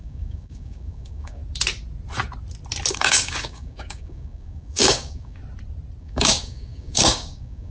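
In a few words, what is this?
slime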